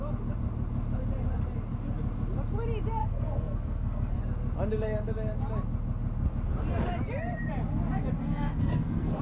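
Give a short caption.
Engine of an open-sided safari truck running steadily.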